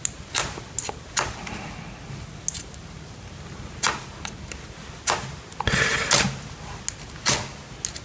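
A small ferrocerium rod struck with a small metal striker, several faint scrapes at irregular intervals, with one longer rasp about six seconds in.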